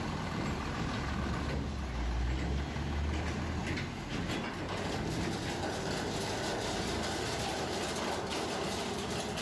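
Heavy diesel trucks passing close by: a low engine rumble with loud road and tyre noise, and a run of sharp knocks in the middle.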